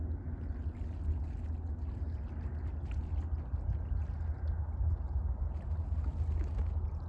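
Steady outdoor ambience at the edge of a pond: a low rumble with a soft, watery wash and a few faint ticks.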